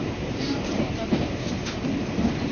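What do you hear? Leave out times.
Passenger train running, heard from inside the carriage.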